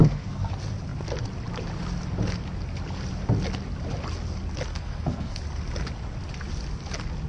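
Paddles of a six-person outrigger canoe (OC6) digging into calm water and pulling through, giving short splashes in a steady rhythm, with wind rumbling on the microphone underneath.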